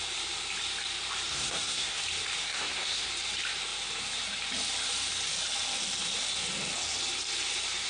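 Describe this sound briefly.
Bathroom sink tap running, with water splashing as shaving lather is rinsed off the face.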